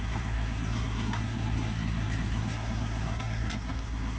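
Sany U35 mini excavator's diesel engine running steadily at a constant pitch, with a few faint clicks over it.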